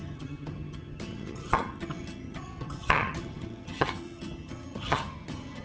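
A ceramic kitchen knife cuts through daikon radish down onto a wooden cutting board. There are four distinct cuts, about a second apart, starting about one and a half seconds in.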